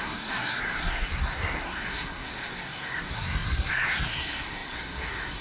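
Birds calling outdoors: many short, repeated calls overlapping throughout, over irregular low rumbles.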